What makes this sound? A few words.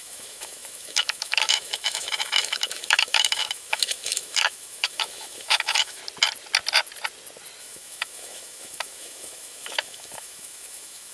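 carabiners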